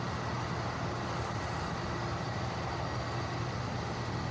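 Steady low mechanical hum with no distinct click or clunk.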